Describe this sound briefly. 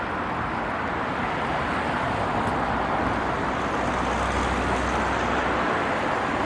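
Steady outdoor street ambience: an even background hiss and din, with low, uneven rumbles now and then.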